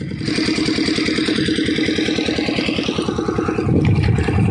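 A small engine running steadily at idle with an even, rapid chugging, a little louder near the end.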